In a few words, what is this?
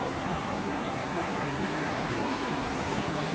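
ambient noise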